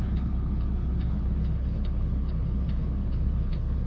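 Semi-truck diesel engine running steadily, heard inside the cab, with a turn-signal indicator ticking evenly about two and a half times a second.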